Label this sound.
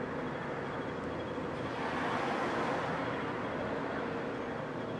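engine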